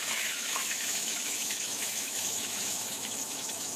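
Panch phoron, a bay leaf and dried red chillies sizzling in hot mustard oil in a wok, with small crackles through the steady sizzle.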